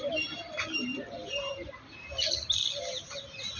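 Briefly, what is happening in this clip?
Birds calling.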